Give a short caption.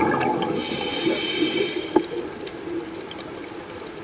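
Scuba diver breathing through a regulator underwater.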